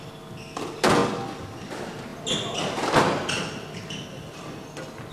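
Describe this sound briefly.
Squash rally heard faintly.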